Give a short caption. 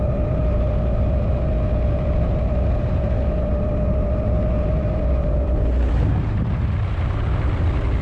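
Helicopter in flight heard from inside the cockpit: the steady beat of the rotor and engine with rushing air, loud throughout.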